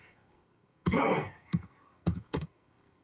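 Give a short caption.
Computer keyboard being typed in short bursts of sharp key clicks.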